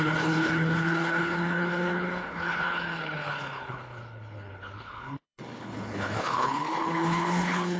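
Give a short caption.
A BMW E46 rally car's engine, revved hard and run up through the gears, its pitch climbing and dropping sharply with each gear change and lift.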